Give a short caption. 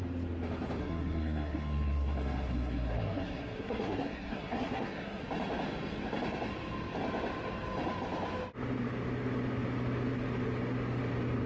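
Engine and exhaust of a 2000 Mazda Miata with an Enthuza XR axle-back (a Magnaflow straight-through muffler, and a straight pipe in place of the resonator), heard from inside the cabin.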